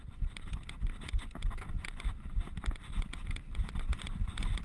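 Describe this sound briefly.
Mountain bike descending rough dirt singletrack at speed: tyres over dirt and roots, with the bike's chain and frame rattling in a dense, irregular clatter over a low wind rumble on the microphone.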